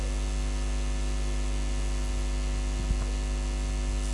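Steady low electrical mains hum with faint hiss, picked up through the microphone and sound system. A faint tick comes about three seconds in.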